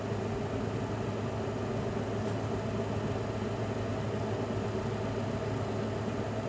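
Homebase 10-litre dehumidifier running in strong mode: a steady low hum under an even rush of fan air.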